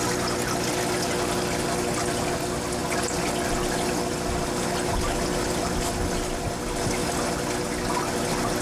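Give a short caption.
Saltwater reef aquarium's water circulation: a steady trickling, splashing hiss of moving water over a low, steady hum of running equipment.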